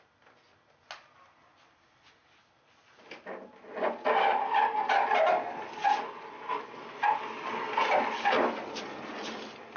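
Homemade plywood motorcycle turntable being rotated by hand on its lazy susan bearing and caster wheel over a concrete floor: a rough grinding rumble with many clicks and knocks, starting about two and a half seconds in.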